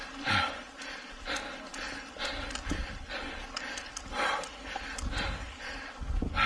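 A mountain biker's hard, rhythmic breathing while pedalling flat out in a race, with breaths coming roughly once a second over a low rumble of trail and wind noise.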